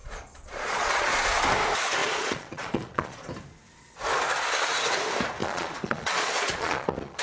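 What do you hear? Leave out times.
Broken concrete and blocks being cleared off a concrete roof, in a series of crashes, scrapes and clatters with many sharp knocks.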